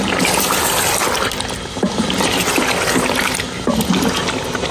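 A ladle stirring chicken pieces through thick gravy in a clay cooking pot: wet sloshing and scraping, with two sharp knocks of the ladle against the pot about two and four seconds in.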